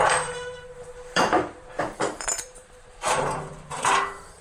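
Removed bolts and metal engine parts clinking as they are handled and set down on a steel grate tray: about five separate sharp metallic clinks, with a lingering ring near the start.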